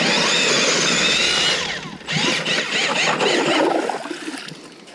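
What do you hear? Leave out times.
Milwaukee M18 cordless drill driving an ice auger, boring a hole through lake ice.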